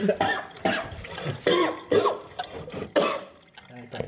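A young woman laughing in short, breathy, cough-like bursts, about five of them, dying down near the end.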